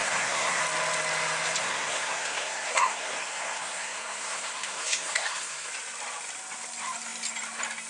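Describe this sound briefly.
John Deere 7310R tractor working a Kverneland BE 100 reversible plough, its six-cylinder diesel engine and drivetrain running under load with the plough clattering.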